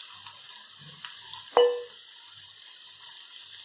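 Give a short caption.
Batter-coated okra pieces deep-frying in hot oil in a kadai: a steady sizzling hiss full of fine crackles and a few sharp pops.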